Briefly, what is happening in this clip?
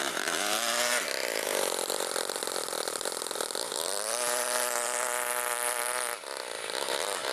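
Single-cylinder O.S. FS-26S four-stroke glow engine with a ported head and a homemade exhaust header, in a 1/8-scale RC buggy, revved hard in repeated bursts as the buggy runs. Its pitch climbs with each burst of throttle and drops off between them.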